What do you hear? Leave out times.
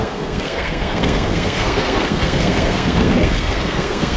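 Wind rushing over the camera microphone as a skier descends, with skis sliding and carving on snow.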